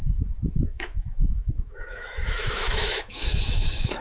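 A man breathing close to the microphone: two long, noisy breaths, the first about two seconds in and the second right after it, over a run of low thumps and a single click about a second in.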